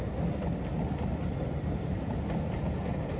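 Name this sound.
steam train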